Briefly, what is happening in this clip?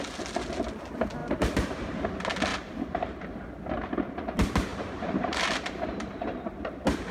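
Fireworks exploding.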